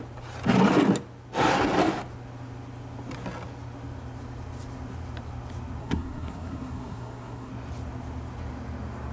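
1920s Century quarter-horsepower repulsion-start induction motor running with a steady low electric hum. Two short, loud scuffing noises come about a half and one and a half seconds in.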